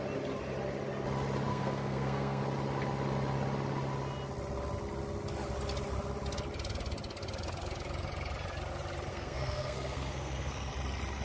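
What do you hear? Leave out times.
Diesel engines of a JCB backhoe loader and an Eicher 551 tractor running: a steady engine note whose pitch and loudness shift a few times.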